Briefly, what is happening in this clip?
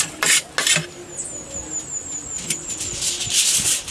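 Metal spoon and knife working stuffing into fish on aluminium foil.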